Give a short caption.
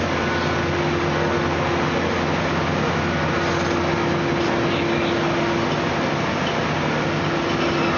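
Cabin of a JR Kyushu 817 series electric multiple unit running at speed: continuous wheel-on-rail running noise. Over it sits a steady hum from the Hitachi IGBT-VVVF traction drive and motors, which fades in and out at times.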